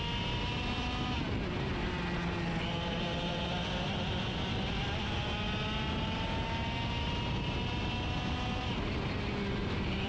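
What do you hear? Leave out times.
IAME X30 125cc two-stroke kart engine at full throttle, its pitch climbing steadily down a straight.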